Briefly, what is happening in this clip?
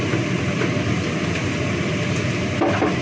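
Kitchenware being handled at a sink: a few light clinks.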